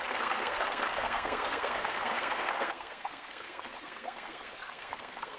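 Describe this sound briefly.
Shallow rocky stream, water rushing and splashing over stones, heard as a steady noise.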